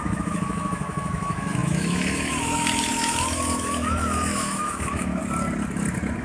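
Low rumble of a motor vehicle engine, its pitch rising and falling, with a thin wavering whine over it for the first five seconds.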